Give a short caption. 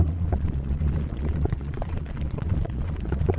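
Wind buffeting a bow-mounted camera's microphone as a racing kayak is paddled hard, with water rushing past the hull and a scatter of splashes as the paddle blades dip in and pull out on each stroke.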